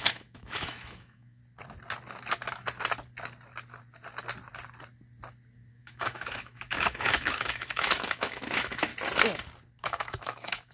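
Hard plastic toy pieces handled on a plastic playset: a busy string of clicks, taps and rattles, with short pauses about one and a half and five and a half seconds in, as a plastic cover is fitted over a toy car.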